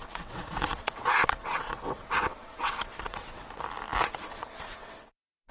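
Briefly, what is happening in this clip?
Handling noise from a plastic over-ear gaming headset being flexed and its self-adjusting headband pulled.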